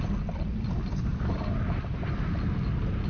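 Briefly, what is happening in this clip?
Wind rushing over the microphone and water rushing along the hull of a sailboat under sail, a loud steady roar.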